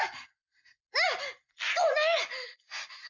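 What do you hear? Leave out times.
A woman's startled, high-pitched cries and gasps.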